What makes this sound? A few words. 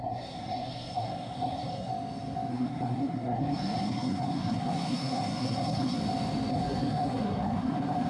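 freight train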